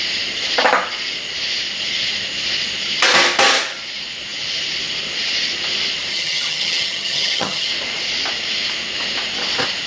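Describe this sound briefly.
Scattered metallic clanks and knocks of hand tools being handled and set down.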